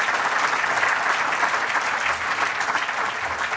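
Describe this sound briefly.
Audience applauding.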